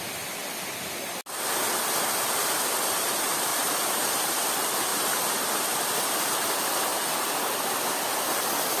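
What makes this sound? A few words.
waterfall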